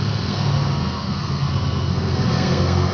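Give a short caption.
A long convoy of motorcycles riding past one after another, their engines blending into a continuous loud rumble that echoes inside a road tunnel.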